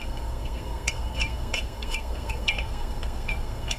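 Ratchet wrench clicking in short runs of light clicks, several a second, as the spring tower bolts on a gas regulator are tightened down.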